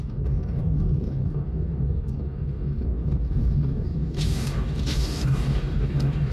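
Car driving on the road: a steady low rumble of engine and tyre noise, joined from a little past halfway by intermittent bursts of hiss.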